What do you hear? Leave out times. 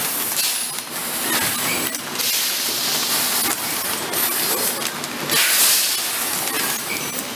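Bottled-water filling line running: a continuous hiss of air and water with clattering of plastic bottles and frequent machine knocks, over a faint steady hum at times.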